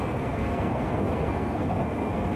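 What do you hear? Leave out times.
Tokyu 3000 series electric train running between stations, heard from inside the car: a loud, steady rumble of wheels on rail and running gear.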